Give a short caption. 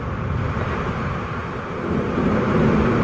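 A thunderclap.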